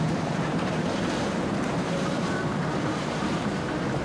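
Steady wind and water noise with a low rumble from a boat under way.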